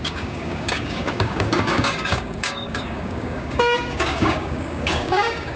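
Metal spatula scraping and tapping on a flat dosa griddle as masala dosas are folded and cut, over busy street traffic noise. A vehicle horn gives a short honk about three and a half seconds in.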